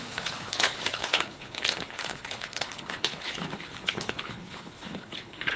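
Mealtime eating sounds: chewing and handling food at the table, heard as a run of irregular small clicks and crinkles.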